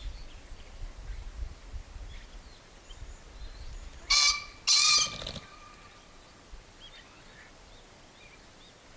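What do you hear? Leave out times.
Male green pheasant crowing.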